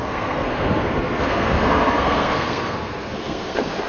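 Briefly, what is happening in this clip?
Ocean surf.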